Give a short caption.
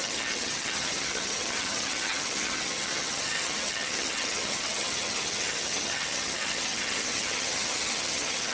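Steady loud hiss of background noise, even throughout.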